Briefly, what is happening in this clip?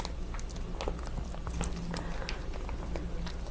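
Plastic spouted sauce pouch crinkling and crackling in irregular clicks as it is squeezed and wrung out by hand to empty thick spicy sauce from it.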